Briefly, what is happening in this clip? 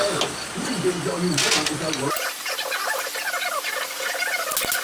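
Crankcase parts of a McCulloch Mac 140 chainsaw being handled on a workbench during reassembly.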